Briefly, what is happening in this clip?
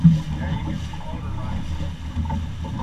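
Motorboat running across light chop: a steady low rumble of motor and hull, with irregular thumps as the hull meets the waves.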